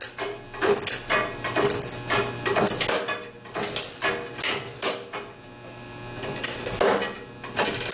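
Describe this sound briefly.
Rapid, irregular clicking and clacking from an OTC 25-ton hydraulic shop press being worked as its ram crushes a die-cast metal toy.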